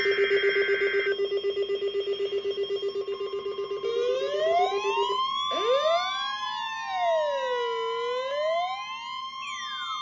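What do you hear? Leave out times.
Several weather-alert radio receivers sounding their alarms at once.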